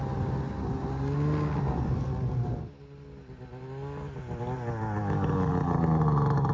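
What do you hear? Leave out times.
Two-stroke snowmobile engine revving and pulling away, its pitch climbing and falling several times.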